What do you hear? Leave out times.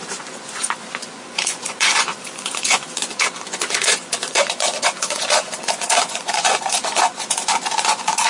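Thin plastic beer bottle being cut and handled with a utility knife and shears: quick clicking, scraping and crackling of the plastic in two long stretches.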